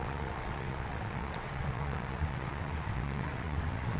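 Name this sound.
engine rumble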